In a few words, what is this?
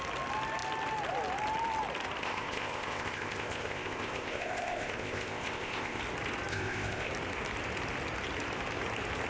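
applause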